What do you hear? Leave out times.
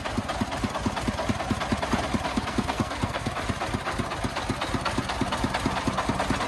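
Công nông truck's single-cylinder diesel engine running steadily at idle, with an even, rapid chugging beat.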